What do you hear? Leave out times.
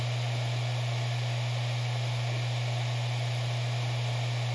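Four-platter Maxtor MaXLine Pro 500 hard drive spinning steadily at its full 7200 rpm.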